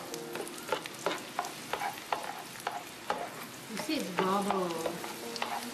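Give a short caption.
Chopped garlic sizzling in melted butter in a frying pan, being stirred with a slotted spatula that clicks and scrapes against the pan many times. The garlic is being fried until it turns yellowish.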